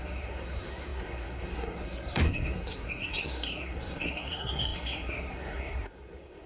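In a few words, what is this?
thud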